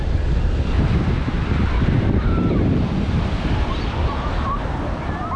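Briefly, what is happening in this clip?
Big sea waves breaking on a beach: steady surf noise, with wind buffeting the microphone.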